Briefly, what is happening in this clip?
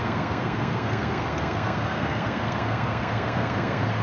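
Steady outdoor background noise: a constant hiss and rumble, with a few faint high clicks.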